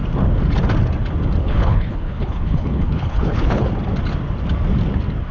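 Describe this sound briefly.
Wind buffeting an action camera's microphone while cycling at speed: a steady low rumble with gusty surges and pops, mixed with tyre and road noise.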